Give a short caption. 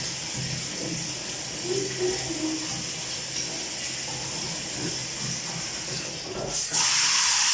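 Bathtub filling from the tap: a steady rush of water.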